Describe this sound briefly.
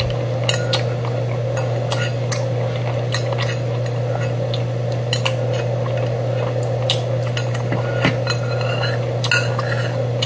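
Metal chopsticks and spoon clinking and scraping against a small stainless steel rice bowl as the last of the rice is scooped out: scattered, irregular clinks over a steady low hum.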